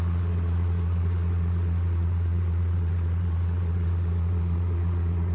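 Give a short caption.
Cabin drone of an ATR 72's twin Pratt & Whitney PW127 turboprops and propellers in flight.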